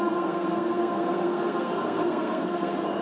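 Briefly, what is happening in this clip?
Freight train running through a station: a steady rumble of wheels on rail.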